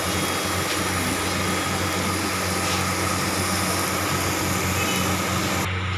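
Keema (minced-meat) tikki patties frying in oil in a pan, a steady sizzle over a low steady hum. The sizzle cuts off abruptly near the end.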